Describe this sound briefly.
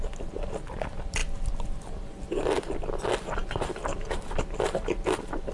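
A person chewing and biting mouthfuls of seafood rosé pasta made with glass noodles, close to the microphone.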